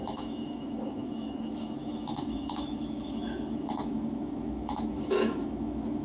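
Scattered sharp clicks at a computer, about eight at uneven intervals, some in quick pairs, over a faint steady hum.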